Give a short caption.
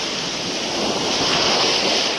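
Surf breaking on a sandy beach.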